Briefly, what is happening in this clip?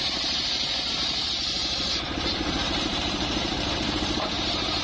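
Homemade engine-driven table circular saw running steadily, its large blade spinning and ripping gmelina logs lengthwise into beams and rafters.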